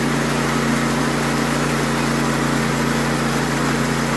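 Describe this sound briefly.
Mini rice milling machine running steadily while it mills grain: an even mechanical drone with a steady low hum and no change in speed.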